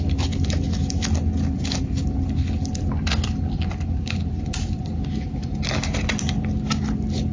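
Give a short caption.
Thin aluminium kitchen foil crinkling and crackling in small scattered clicks as it is crumpled and wrapped by hand around a USB cable, over a low steady hum.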